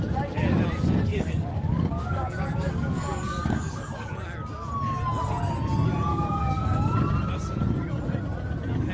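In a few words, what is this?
siren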